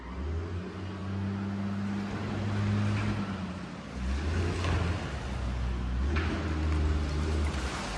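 Caterpillar wheel loader's diesel engine revving up and down as the machine drives and pushes its bucket into a pile of garbage.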